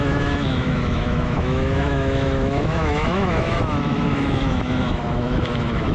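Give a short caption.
Dirt bike engines revving through their gears during an off-road race.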